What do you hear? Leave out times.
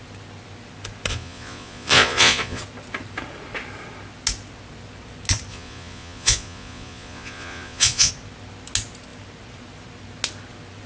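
Sharp, irregular clicks and snips as sprue gates are cut off a small plastic model part with a hobby knife and flush cutters.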